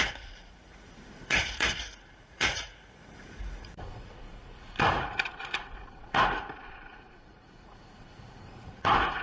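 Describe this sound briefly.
Shotgun shots: about ten sharp reports in clusters of two or three, each with a short echoing tail.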